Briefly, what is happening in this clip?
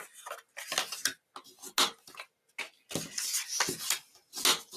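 Cardstock being folded and creased with a bone folder: scraping rustles as the folder is run along the score lines, with sharp taps and clicks of the card and folder against the tabletop.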